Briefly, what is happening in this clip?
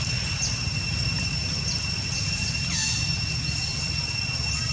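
Outdoor ambience: a steady low rumble under a constant high-pitched whine.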